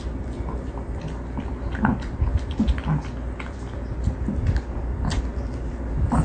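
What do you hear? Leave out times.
Maltese dog eating dry kibble from a stainless steel bowl: small crunches and clicks at an irregular pace.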